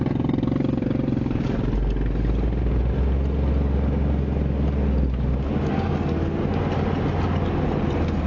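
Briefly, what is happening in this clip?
Four-wheel-drive vehicle's engine running steadily under load as it climbs a steep dirt ridge, heard from inside the cab, with scattered light clicks and rattles.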